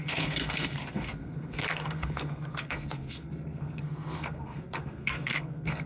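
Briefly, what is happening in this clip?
Scattered light clicks and taps of a watch case and small tools being handled on a workbench mat.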